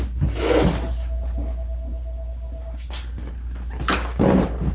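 A large cardboard box being handled on a wooden dresser: a soft scrape under a second in, then a louder brief brush and scrape of cardboard about four and a half seconds in as the box is lifted.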